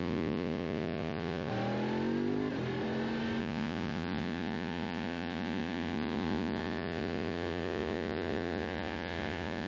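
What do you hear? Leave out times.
Yamaha R1 superbike's inline-four engine pulling hard out of the pit lane.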